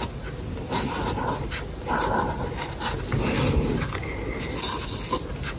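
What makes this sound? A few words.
pen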